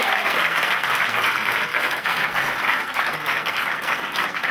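Tennis spectators applauding: dense, steady clapping from the stands that thins slightly near the end.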